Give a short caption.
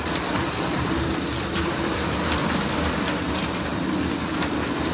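Lionel model train running on its track: a steady rolling rumble with faint scattered clicks.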